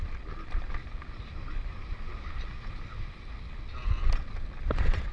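Wind rumbling on the microphone, with a couple of sharp knocks about four and four and a half seconds in, the second the loudest.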